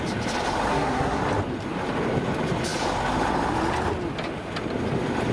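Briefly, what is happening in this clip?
Ural logging truck's YaMZ-238 V8 diesel labouring under heavy load on a snowy uphill.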